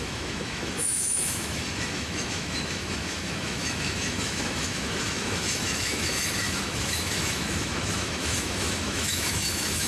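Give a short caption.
Norfolk Southern freight train's cars rolling past with a steady rumble and wheel clatter.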